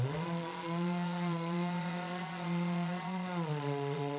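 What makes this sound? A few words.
chainsaw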